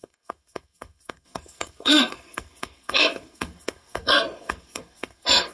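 A woman running: quick footsteps that speed up, with loud panting gasps about once a second from about one and a half seconds in.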